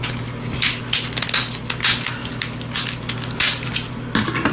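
Cooked crab shell being cracked and broken apart by hand: a run of irregular crackles and snaps.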